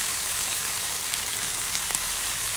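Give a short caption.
Steaks sizzling hard on a Nexgrill 36-inch flat-top griddle while a steel spatula presses on them. After an abrupt cut, shredded hash browns sizzle more quietly, with a couple of sharp metal clinks from the spatula.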